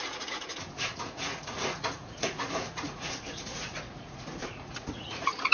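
A cat digging and scratching in a cardboard box, a run of rustling, crackly scratches, with a few louder sharp sounds near the end.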